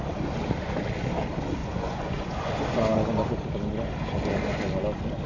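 Wind rumbling on the microphone over water sloshing and splashing as people wade waist-deep through a river, with faint distant calls about halfway through and again near the end.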